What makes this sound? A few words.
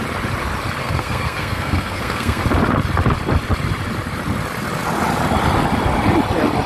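vehicle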